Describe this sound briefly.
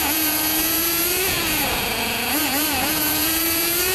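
Bycmo radio-controlled car's small engine heard from on board while lapping a track. It revs up and drops back again and again.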